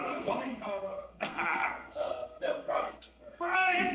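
Speech only: a person talking in a meeting room.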